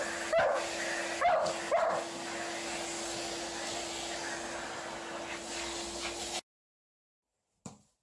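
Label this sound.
dog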